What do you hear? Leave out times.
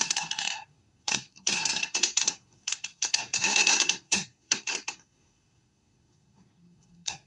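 Hand tools working on insulated electrical wires at a plastic box: bursts of clicking, snipping and rustling as the wires are clipped and handled with cutters.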